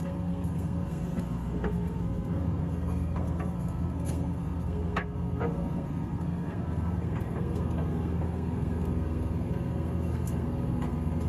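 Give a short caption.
A fishing boat's engine running steadily with a low drone, with a few light clicks and knocks on deck.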